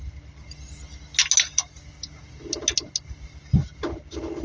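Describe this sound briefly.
Wrench and metal parts clicking and clinking against the rocker arms of a Cummins NT855 diesel engine during tappet setting (valve and injector adjustment).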